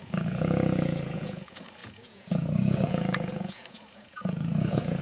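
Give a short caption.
Male lions roaring.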